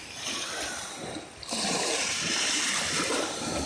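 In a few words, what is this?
lake waves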